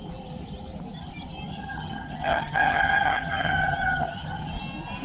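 A rooster crowing once, a call of about two seconds near the middle.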